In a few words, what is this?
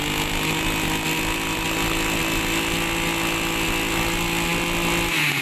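brush cutter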